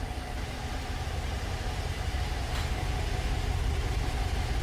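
Ram 1500 pickup's engine running with a steady low rumble as the truck rolls slowly into a garage.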